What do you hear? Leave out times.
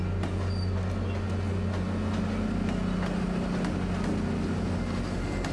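A departing Coaster commuter train's diesel drone and the clatter of its bi-level cars' wheels on the rails. After a cut.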